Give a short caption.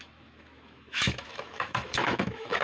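Beyblade spinning tops (L-Drago Destructor and gold L-Drago) whirring in a plastic stadium, with a low steady hum while they spin.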